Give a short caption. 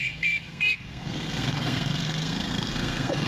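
Street traffic.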